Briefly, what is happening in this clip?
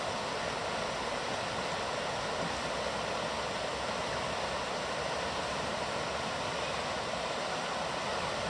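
Shallow river rushing over a gravel riffle.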